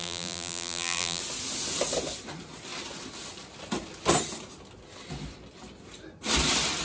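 Styrofoam packing blocks scraping and squeaking as they are pulled out of a cardboard box, with plastic wrap rustling. There are sharper bursts of rustling about halfway through and again a couple of seconds later.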